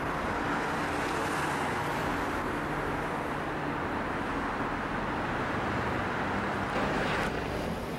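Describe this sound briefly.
Police helicopter overhead with a steady hum of road traffic.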